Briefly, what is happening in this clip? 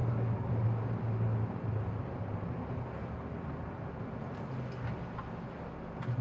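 Twin Scania diesel engines of a patrol boat running hard at high speed, close to 40 knots: a loud steady low drone over the rush of water and wind.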